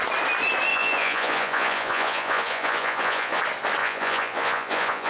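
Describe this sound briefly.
Theatre audience applauding.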